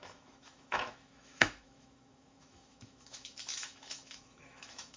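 Hockey trading cards and a foil card pack being handled by hand: two sharp taps about a second and one and a half seconds in, then light crinkling of the pack wrapper a little past the middle.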